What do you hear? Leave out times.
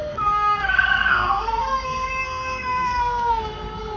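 Cats yowling in a territorial standoff: long, drawn-out wavering howls.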